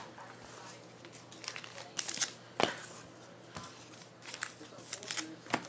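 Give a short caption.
Trading cards and their plastic sleeves and wrappers being handled.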